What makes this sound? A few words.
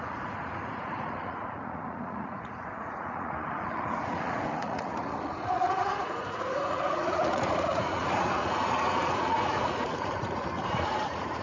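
electric motorcycle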